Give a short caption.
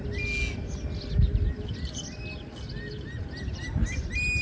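Small birds chirping and twittering in short repeated notes over a steady low rumble.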